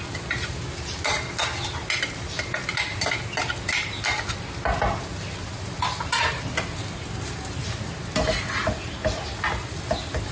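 A spoon scraping cooked rice out of a bowl into a nonstick frying pan, then a spatula tossing and mixing the rice through mint chutney. Repeated sharp clicks and scrapes of the utensils against the pan sound over a low, steady sizzle from the pan on the gas.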